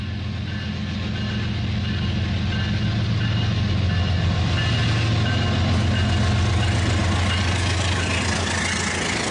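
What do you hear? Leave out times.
Toy train running on plastic track, a steady low motor hum with fast wheel clatter.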